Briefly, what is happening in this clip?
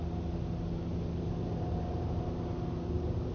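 Steady engine hum.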